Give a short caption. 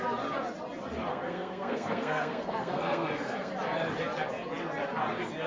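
Indistinct chatter of a seated audience, many voices talking among themselves and overlapping at a steady level.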